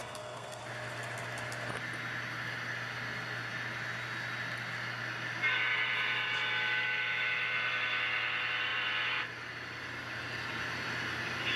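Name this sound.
locomotive horn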